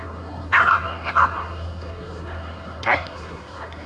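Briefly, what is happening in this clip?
A dog barking in short, sharp barks, about seven at irregular intervals, over a steady low hum.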